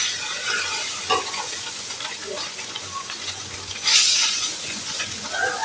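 Drained, parboiled basmati rice tipped from a slotted spoon into a steel pan with a little oil, hissing as it lands. A fresh surge of hiss comes about four seconds in, as a second scoop goes in, with light clicks of the spoon against the pan.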